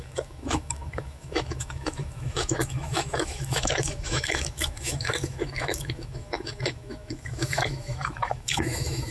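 A person chewing a mouthful of Burger King Impossible Whopper: faint, irregular wet clicks and smacks of the mouth working.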